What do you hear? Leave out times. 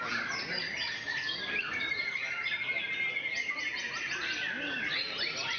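White-rumped shama (murai batu) singing without a break: a dense, varied run of loud whistles, chirps and fast trills, with a level high trill returning several times, over other songbirds.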